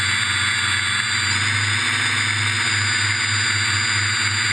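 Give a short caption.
Quadcopter's electric motors and propellers buzzing steadily as heard from the onboard camera.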